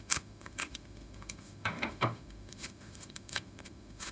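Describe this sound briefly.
Sticky clicks and crackles of slime being peeled out of the cells of a clear plastic cube-shaped mold.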